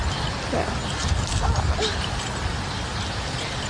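Outdoor background noise, a low steady rumble with a few faint brief sounds, after a woman's short "yeah" early on.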